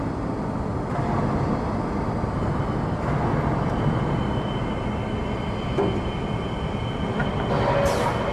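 Steady mechanical noise of a CNC sheet-metal folding machine running in a workshop, with a sharp click about five and a half seconds in and a brief rush of noise a little after eight seconds, as the machine starts its programmed move.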